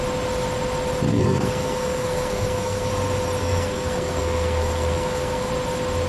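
Steady, faint electrical hum: one even tone with a weaker higher overtone over quiet room tone. A brief voiced murmur comes about a second in.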